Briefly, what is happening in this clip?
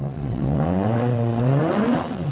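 Rally car engine revved.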